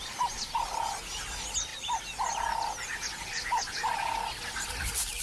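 Wildlife ambience: many small chirps from birds or insects over a repeated animal call about every second and a half, a short note followed by a longer, slightly lower one.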